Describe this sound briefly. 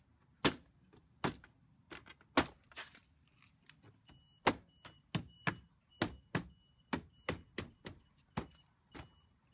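A Lexus front-door trim panel being pressed and knocked into place by hand, its retaining clips snapping into the door.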